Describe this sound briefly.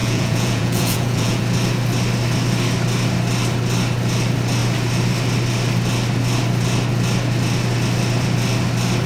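Steady hum of a coal forge's air blower.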